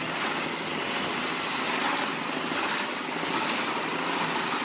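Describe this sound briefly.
Albach Diamant 2000 wood chipper running at full load as whole logs are fed into its drum, a loud steady engine and chipper drone with frequent cracking and crunching of the wood being chipped.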